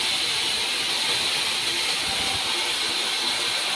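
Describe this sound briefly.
Large vertical band saw running and cutting through a stack of wooden slabs: a loud, steady, high-pitched hissing whine that dips slightly now and then as the wood is fed.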